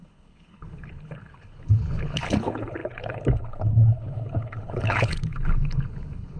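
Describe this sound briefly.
Sea kayak paddling heard from on the boat: water splashing and lapping against the hull, with paddle strokes and drips.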